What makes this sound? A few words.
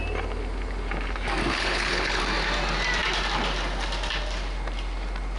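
footsteps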